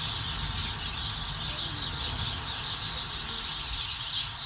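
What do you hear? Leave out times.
Continuous dense chatter of many small birds chirping, with a steady low rumble underneath.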